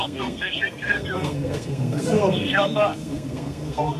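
Speech: a man's voice talking through a mobile phone's loudspeaker, thin and cut off at the top, over the low murmur of a crowded room.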